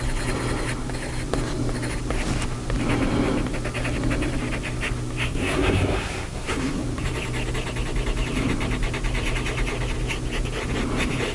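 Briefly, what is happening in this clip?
Coloured pencil scratching on paper in many short, repeated shading strokes.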